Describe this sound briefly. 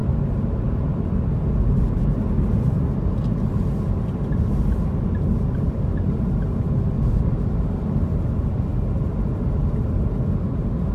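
Car driving along a city road: a steady low rumble of engine and tyre noise.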